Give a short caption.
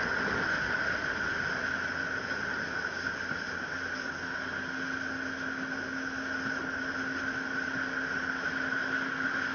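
Jet ski engine running steadily under way over a continuous rush of noise.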